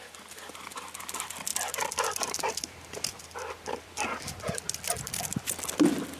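A small dog running up across grass and gravel, its quick paw footfalls getting louder as it nears, with one sharp knock about five and a half seconds in.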